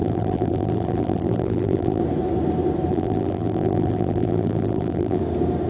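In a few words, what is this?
turboprop aircraft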